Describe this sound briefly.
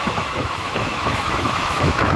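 Passenger carriage of a diesel-hauled train running along the track, heard at an open door: steady rail noise with many short rattling knocks from the wheels, and rushing air.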